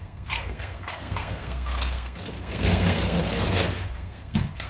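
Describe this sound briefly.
Two Rottweilers chewing and smacking on treats just handed to them, a run of small clicks and crunches.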